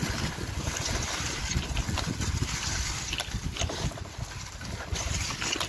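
Bicycle tyres rolling through wet slush and mud, a steady low rumble with scattered sharp clicks and splashes.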